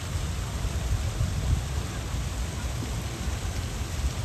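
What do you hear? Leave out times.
Steady rush of churning water from a river rapids ride's channel, with a low, uneven rumble underneath.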